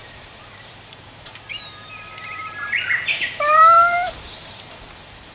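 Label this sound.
cat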